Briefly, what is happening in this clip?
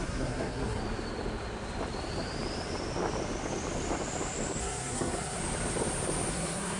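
Ford 6.0 Powerstroke turbo diesel with a KC Turbos 10-blade turbo, heard from inside the cab: a piercing, high-pitched turbo whistle climbs as the truck pulls and holds high.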